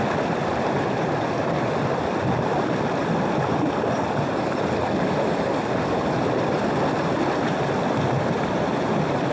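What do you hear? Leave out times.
Steady rush of a flowing stream's water, with a few faint ticks.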